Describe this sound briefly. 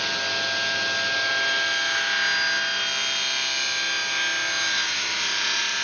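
Table saw running and ripping wood strips, a steady motor hum under the noise of the blade cutting, louder in stretches as the stock is fed through.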